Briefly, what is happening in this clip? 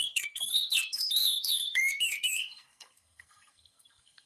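Oriental magpie-robin (kacer) calling.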